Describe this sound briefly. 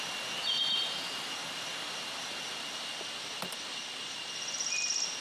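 Night forest ambience: a steady high insect drone over an even hiss.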